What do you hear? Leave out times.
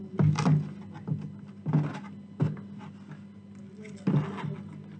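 Close-miked chewing of chips, with a metal fork clicking and scraping against a polystyrene takeaway box.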